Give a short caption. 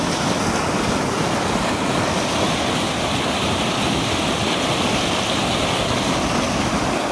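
Small stream in flood, swollen and brown, rushing over stones and rapids in a steady wash of water noise.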